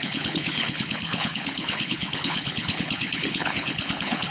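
A small engine idling with a fast, even beat.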